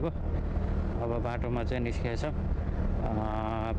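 A 125 cc scooter riding at a steady road speed, with a steady low rumble of engine and road noise, and a man talking over it.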